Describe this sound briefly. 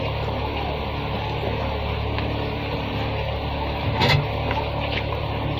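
Catfish and okra in gravy simmering in a wok as a wooden spatula stirs through it, over a steady low hum.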